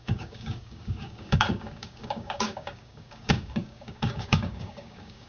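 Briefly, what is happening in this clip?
Irregular clicks and taps of a hand crimping tool and copper wires being worked in a plastic electrical box as a crimp sleeve is put onto the bundled ground wires, over a low steady hum.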